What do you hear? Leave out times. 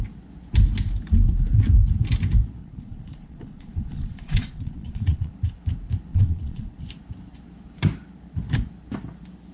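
Handling noises of a new wheel being fitted to an RC car's hub and its nut tightened with a small wrench: irregular clicks, taps and knocks of plastic and metal parts, with a few louder thumps against the wooden workbench.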